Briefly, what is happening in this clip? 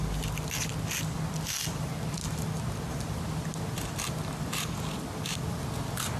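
Stick of sidewalk chalk scratching across concrete in short, irregular strokes.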